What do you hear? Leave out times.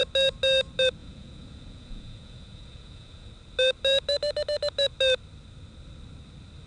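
A DIY Arduino sailplane variometer beeping through a loudspeaker. There are three groups of beeps.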